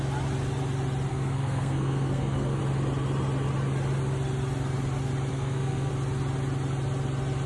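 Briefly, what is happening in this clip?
Small helicopter in flight, heard from inside the cabin: a loud, steady drone of engine and rotor, with a deep hum and a few fainter higher tones over it.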